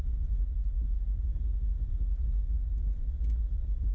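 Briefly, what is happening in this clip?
Jeep Wrangler driving on a dirt trail, heard from inside the cab: a steady low rumble of engine and tyres, with a few light clicks and rattles.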